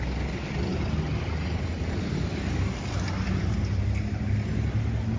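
Street traffic: vehicle engines running with a steady low rumble.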